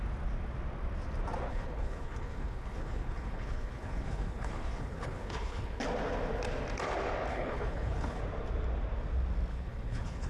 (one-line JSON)
{"title": "Zoobrücke, Deutz, Cologne, Germany - skaters, BMX biker, traffic drone", "date": "2016-08-30 20:15:00", "description": "Köln Deutz, under the bridge (Zoobrücke), listening to skaters, bikers and deep drone of the traffic above\n(Sony PCM D50, Primo EM172)", "latitude": "50.95", "longitude": "6.98", "altitude": "39", "timezone": "Europe/Berlin"}